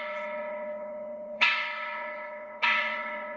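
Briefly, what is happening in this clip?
Buddhist temple bell struck again and again, each stroke ringing on. The strokes first come further and further apart.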